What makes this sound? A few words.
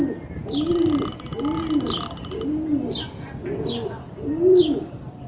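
pigeon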